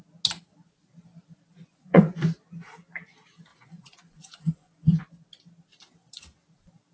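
Computer mouse clicking: a handful of separate sharp clicks, the loudest about two seconds in and just before five seconds in, over a faint low hum.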